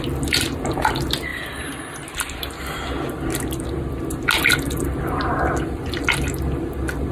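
A metal spoon clinking against a pot and scooping broth, with a few scattered faint clinks and drips over a low steady hum.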